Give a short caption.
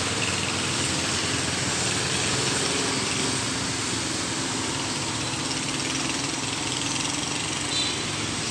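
Steady outdoor background drone of distant motor traffic, a low engine hum over an even wash of noise.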